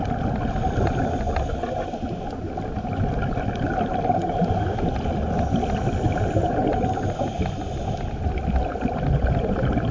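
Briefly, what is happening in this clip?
Scuba diver's regulator breathing heard underwater through a camera housing: a steady, muffled low rush of water.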